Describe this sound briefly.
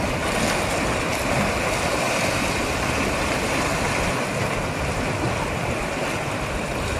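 Small waves washing and splashing against the rocks of a breakwater, a steady wash of water that starts a moment in.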